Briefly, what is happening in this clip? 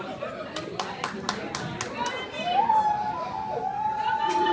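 A group of people chattering and calling out as they watch a relay race.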